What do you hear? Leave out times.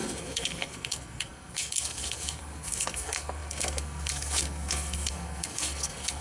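Metal hand tools and brake hardware clinking and rattling as they are handled, in many short sharp clicks.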